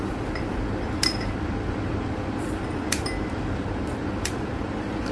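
Kitchen scissors snipping a cooked octopus into pieces over a ceramic bowl, with about four sharp metal-and-china clicks spaced a second or so apart over a steady background noise.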